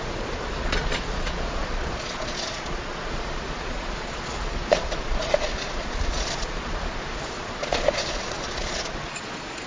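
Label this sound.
camp cookware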